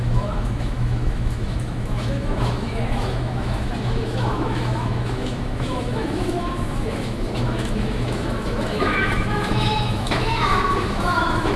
瑞芳火車站, New Taipei City - Walking in the train station platform
Walking in the train station platform, Station Message Broadcast
New Taipei City, Taiwan, 2 December, 07:45